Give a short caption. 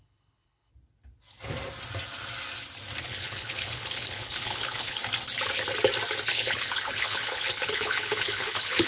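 Kitchen tap running steadily into a stainless steel sink while strawberries are rinsed under the stream.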